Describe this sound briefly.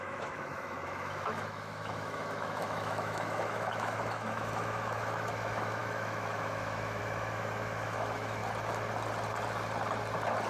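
Massey Ferguson tractor's diesel engine running steadily as its hydraulic tipping trolley raises, with a dense clatter of bricks sliding and tumbling off the tipped bed.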